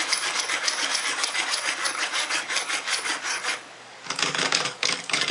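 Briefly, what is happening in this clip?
Small wind-up toys running on a tabletop, their clockwork buzzing in a fast, steady rattle as they knock about among plastic letters.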